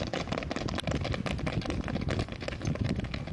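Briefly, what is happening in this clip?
Boots stamping and shuffling on asphalt as a foot-drill squad dresses its line.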